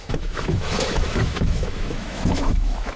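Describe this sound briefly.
Clicks, clunks and rustling as the driver climbs out of a pickup truck's cab and handles the camera.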